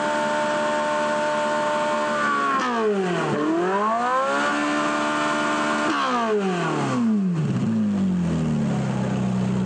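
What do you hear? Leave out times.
Supercar engines of a Ferrari 458 Italia (V8) and a Lamborghini Huracán (V10) revved at a standstill.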